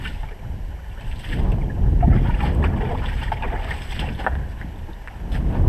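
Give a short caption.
Wind buffeting the camera microphone, a low rumble that swells in gusts, with a few faint clicks over it.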